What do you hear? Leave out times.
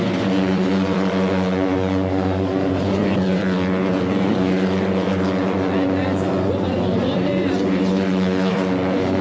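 Racing motorcycle engines running on the circuit.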